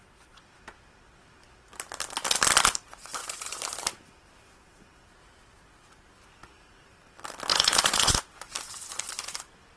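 A deck of tarot cards being shuffled by hand in two bursts of about two seconds each, a few seconds apart; each burst starts loud and dense and then goes on more softly.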